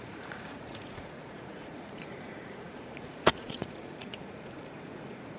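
Steady hiss of flowing creek water and wind, with one sharp click about two-thirds of the way through and a few fainter ticks just after.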